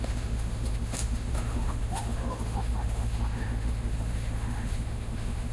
Train arrives at station, Tartu, Estonia